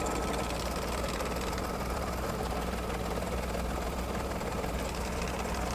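Baby Lock Destiny embroidery machine stitching a tack-down line around batting: a steady run of rapid needle strokes over the motor's hum.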